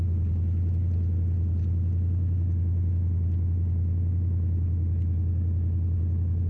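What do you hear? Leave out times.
A motor vehicle's engine running steadily and loudly, a constant low hum that holds unchanged throughout.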